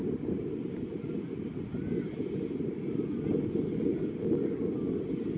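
Wind buffeting the microphone: a steady, heavy low rumble that covers everything else, with only a few faint higher sounds coming through in the middle.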